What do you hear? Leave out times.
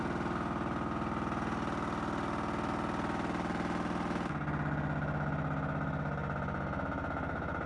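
Super Kama 14 HP single-cylinder diesel engine running just after start-up.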